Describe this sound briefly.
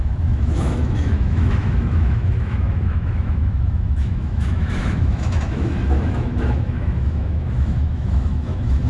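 Freight train cars rolling past up close: a steady, heavy rumble of steel wheels on the rails.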